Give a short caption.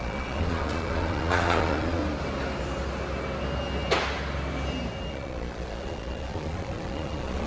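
Forklift working.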